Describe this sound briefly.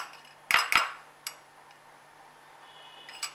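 A metal spoon clinking against a small glass bowl of besan batter while a skewer is coated: a few sharp separate clinks.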